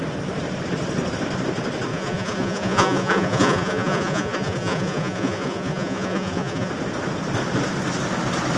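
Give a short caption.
Iron-ore rock from an excavator bucket clattering into a mobile crusher's vibrating feeder, with a few sharp impacts.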